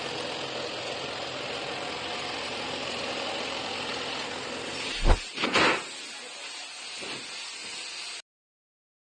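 Steady hum of workshop machinery. About five seconds in comes a heavy thump as a mattress is set down on the packing machine, followed by a short rustle of plastic film. A quieter hum follows, and the sound cuts out completely about eight seconds in.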